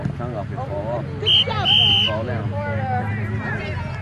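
A whistle blown twice about 1.3 s in, a short blast and then a longer one, stopping play. It is heard over the shouting and chatter of young children and onlookers.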